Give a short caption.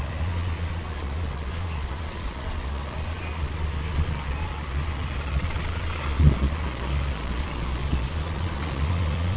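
Suburban street traffic.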